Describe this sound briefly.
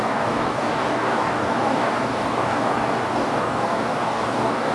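Steady background noise.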